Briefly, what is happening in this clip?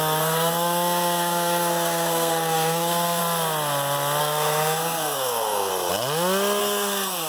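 STIHL MS 260 two-stroke chainsaw bucking a log into firewood rounds.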